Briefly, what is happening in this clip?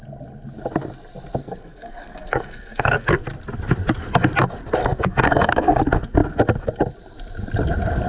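Muffled underwater noise heard through a submerged camera.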